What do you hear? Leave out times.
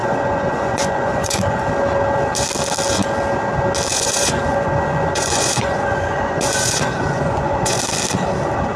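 Stick welding on steel angle iron.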